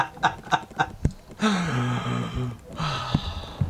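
A man laughing in short, even bursts, then letting out a long, breathy groan that falls in pitch and a shorter one after it: rueful laughter at having connected the battery leads the wrong way round. A few sharp clicks of handling come in between.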